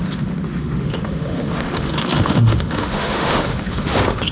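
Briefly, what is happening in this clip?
Mandarin ducks pecking and nibbling at grass right beside the microphone: scattered soft clicks and rustles.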